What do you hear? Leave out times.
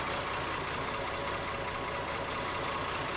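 Alvis Stalwart's Rolls-Royce B81 straight-eight petrol engine running steadily while the amphibious truck is afloat.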